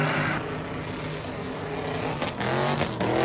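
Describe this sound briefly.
Chevrolet Silverado pickup doing burnouts and donuts: its engine revs up and falls back over and over while the spinning rear tires squeal and smoke.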